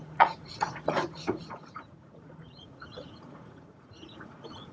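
Spanner working loose the 14 mm nut on an outboard's steering-cable link arm: a quick series of metal clicks that stops about one and a half seconds in, followed by a few faint ticks.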